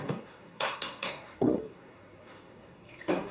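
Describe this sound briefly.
Raw eggs being cracked against a glass bowl and emptied into a blender jug, with the shells set down in a glass dish.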